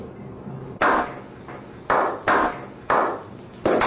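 Slow hand-clapping from a small group: about six separate claps, each ringing on briefly, coming closer together near the end.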